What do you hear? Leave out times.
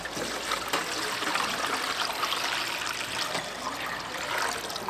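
Battered food deep-frying in hot oil.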